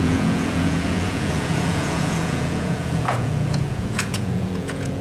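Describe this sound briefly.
Metal hand tools clinking and clicking in short clusters as a socket wrench and extension are worked on the engine cover bolts of a Yamaha Mio scooter, during the strip-down to check the stator coil.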